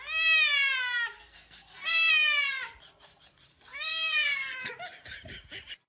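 A wet cat meowing in distress while being bathed: three long meows about a second apart, each falling in pitch.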